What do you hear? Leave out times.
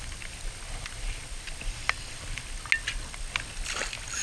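Steady low rumble of water and wind around a small boat.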